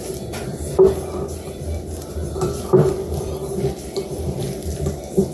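Wooden spoon stirring thick oat and peanut-butter cookie dough in a glass mixing bowl, with two sharp knocks of the spoon against the bowl, about a second and two and a half seconds in.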